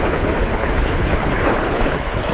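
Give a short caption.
Wind buffeting a microphone mounted on the nose of a snowboard, mixed with the rush and scrape of the board sliding over snow.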